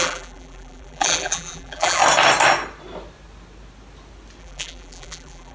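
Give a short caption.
Steamed prawns being peeled by hand at the table: about six short bursts of crackling and clatter.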